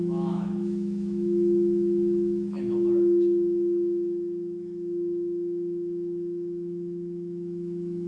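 Quartz crystal singing bowls played with a mallet, ringing as steady overlapping low tones that swell and ease. A new tone joins near the end. Two brief sounds come over the ringing about a half and two and a half seconds in.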